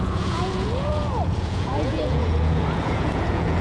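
City street traffic: a steady low rumble of vehicles that swells as one passes about halfway through, with the tail of a distant siren fading out about half a second in and a few faint voices.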